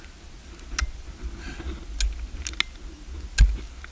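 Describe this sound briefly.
Ice axes striking and biting into glacier ice during a climb: about ten sharp, irregular strikes.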